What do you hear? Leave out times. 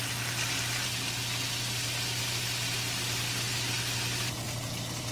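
Beef steaks searing in a frying pan.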